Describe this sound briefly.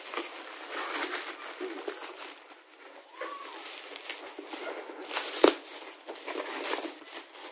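Plastic bubble wrap crinkling as it is pulled and peeled off a small cardboard box.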